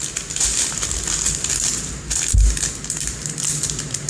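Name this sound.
plastic bag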